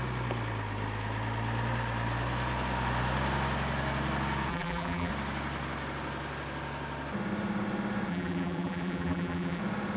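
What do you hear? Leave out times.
Seat-belt clicks.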